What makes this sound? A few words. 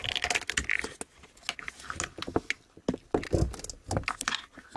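kitten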